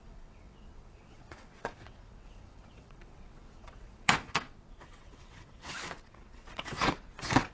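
Cardboard-and-plastic blister cards of die-cast toy cars being flipped through in a plastic tub: scraping rustles and clacks of card against card and tub. The sharpest are two clacks close together about halfway through, followed by several short rustles near the end.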